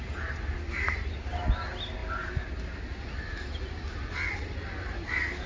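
Birds calling outdoors in short calls every second or so, with one light knock about one and a half seconds in.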